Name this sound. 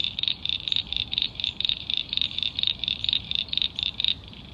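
animal calls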